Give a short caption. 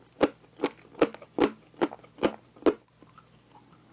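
Close-miked chewing of crispy deep-fried chicken drumstick, the coating crunching between the teeth.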